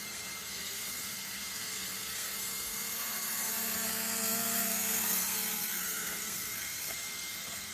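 Small multirotor drone's propellers whining at a steady pitch. The whine swells to its loudest about halfway through, then fades again.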